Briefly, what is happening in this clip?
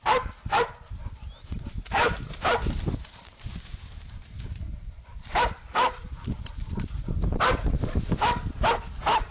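Pig dog barking while baying up a feral goat: short barks in clusters of two to four with pauses between them, over a low rumble.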